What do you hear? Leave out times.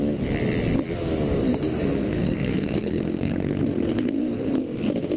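1989 Honda CR500's two-stroke single-cylinder engine under hard riding, heard from on board the bike. The engine revs rise and fall again and again as the rider accelerates and backs off.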